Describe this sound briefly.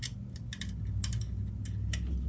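Razor blade scraping excess FIPG sealant flush on the engine block's water pump gasket surface, leaving only the corrosion pits filled: faint, irregular short scrapes and light clicks, some in quick clusters. A low steady hum runs underneath.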